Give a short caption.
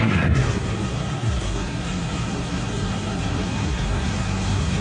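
Auto-rickshaw engine running steadily, heard from inside the passenger cabin.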